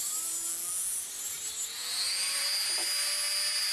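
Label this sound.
rotary tool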